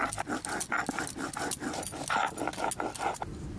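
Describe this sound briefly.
Stone roller (nora) worked back and forth on a flat stone grinding slab (shil), grinding red chillies into paste.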